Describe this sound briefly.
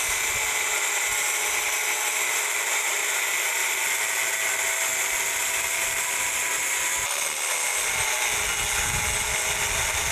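Angle grinder cutting through the steel shell of a refrigerator compressor. It gives a steady high whine that dips in pitch a few times as the disc is pressed into the metal.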